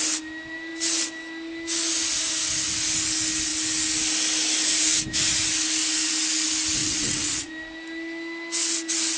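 HVLP paint spray gun hissing as its trigger is pulled: a long pass of about six seconds, with short bursts before and after, over a steady motor hum.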